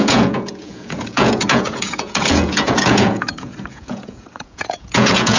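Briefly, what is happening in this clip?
Pieces of scrap metal clanking and scraping against each other and against sheet-metal appliance panels as they are handled, a string of irregular knocks and rattles.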